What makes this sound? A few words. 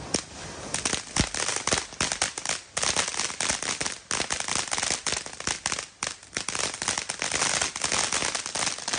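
fireworks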